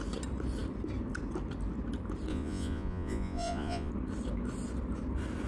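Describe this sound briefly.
Close-up eating sounds of instant ramen: slurping and chewing noodles, with frequent sharp clicks of metal chopsticks against the bowl.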